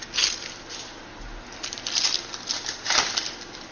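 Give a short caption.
Foil trading-card pack wrappers being torn open and crinkled by hand, in irregular short bursts with a few longer rips.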